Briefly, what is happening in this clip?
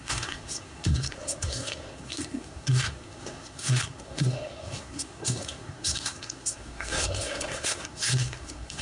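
Hands rolling a sheet of puff pastry with a chopped-hazelnut filling into a log: irregular soft rustling, rubbing and light taps of fingers and pastry on the work surface.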